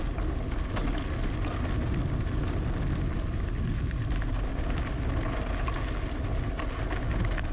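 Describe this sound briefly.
Riding noise from an e-bike on a trail: wind buffeting the microphone in a steady low rumble, with a crackle of tyres over the trail surface and a faint steady hum underneath.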